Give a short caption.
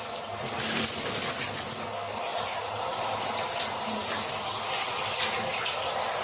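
Handheld shower head spraying water over a small dog's coat and onto a tiled shower floor: a steady hiss of running water.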